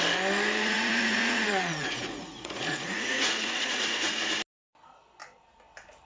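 Ikon electric mixer-grinder running at speed, grinding wet grated coconut with fennel, garlic and green chilli into a paste. Its motor pitch sags and recovers a couple of times midway. The sound cuts off abruptly about four seconds in, and a few faint clicks follow.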